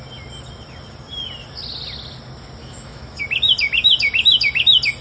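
Small songbird singing: a few faint whistled notes, then about three seconds in a loud, quick run of repeated slurred notes, several a second, lasting about two seconds.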